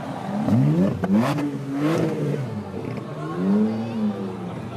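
Ferrari sports-car engines revving in short throttle blips as the cars crawl past close by: a sharp climb in revs about a second in, another around two seconds, and a rise and fall near four seconds.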